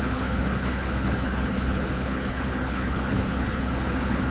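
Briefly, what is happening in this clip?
Car driving along: a steady low engine hum with road and tyre noise, the engine note drifting slightly up and down.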